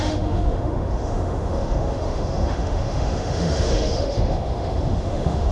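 Electric RC touring car with a 17.5-turn brushless motor whining as it laps the track, the high whine rising and falling with throttle, loudest about halfway through. A steady heavy low rumble lies under it throughout and is the loudest part.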